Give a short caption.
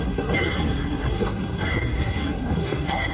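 Train of open-air excursion cars rolling slowly past on the rails with a low rumble.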